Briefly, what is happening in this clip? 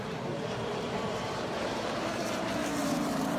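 A pack of super late model stock cars racing on a short oval, several V8 engines running hard at once. The engine notes rise and fall over and over, the pitch dropping as each car passes.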